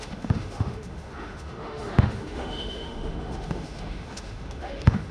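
Basketball bouncing on a court: a few irregular thuds rather than a steady dribble, the loudest about halfway through and near the end, with voices in the background.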